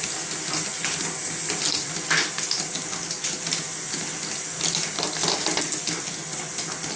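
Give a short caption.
Steel balls rolling and rattling along the plastic rails and ramps of a Fischertechnik ball contraption, with frequent irregular sharp clicks as balls knock against the parts. A faint steady machine hum runs underneath.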